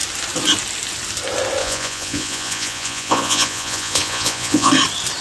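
Rice and vegetables sizzling faintly in a frying pan on a wood-burning stove, with a spoon stirring through them: a few short scrapes and knocks against the pan, most marked around half a second in and again from three to four and a half seconds in.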